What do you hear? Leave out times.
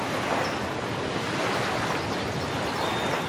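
Steady outdoor ambience of wind and water, a soft even hiss, with a few faint short bird calls, more of them in the later part.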